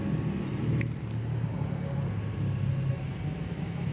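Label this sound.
engine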